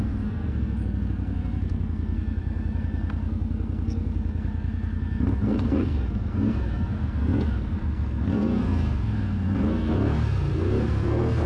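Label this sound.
ATV engine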